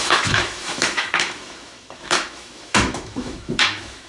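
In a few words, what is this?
hockey ball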